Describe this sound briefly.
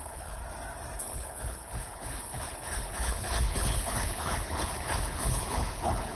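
Loaded coal cars of a Union Pacific freight train rolling past, their steel wheels rumbling and clattering on the rails.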